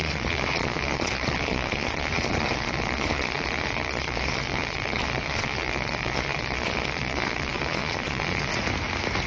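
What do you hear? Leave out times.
Steady rain, dense with the patter of many small drops, over a continuous high hiss.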